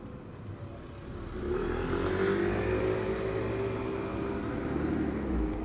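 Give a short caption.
A convertible sports car passing close by on a wet street.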